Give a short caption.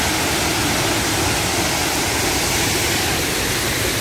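Christine Falls cascading over rock, a steady rushing roar of falling water.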